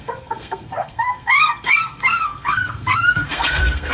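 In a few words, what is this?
puppy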